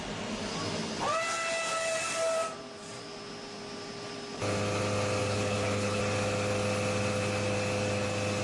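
CNC milling machine's spindle and milling cutter: a whine rises quickly to a steady pitch about a second in and stops a second or so later; from about four seconds in comes a steady, multi-toned machine hum with hiss as the cutter mills the metal part.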